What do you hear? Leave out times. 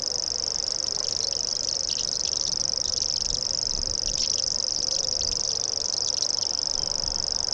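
Common grasshopper warbler reeling.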